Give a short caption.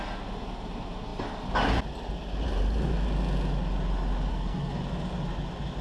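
Old Yale forklift engine idling with a steady low rumble, with a few sharp metallic knocks and clanks.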